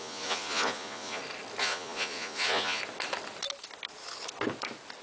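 Hands working with small craft pieces: a handful of sharp clicks and taps scattered through light rustling.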